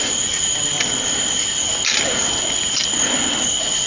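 Insects calling steadily in two even high-pitched tones, with two small sharp clicks from hands handling a hook and leader about halfway through.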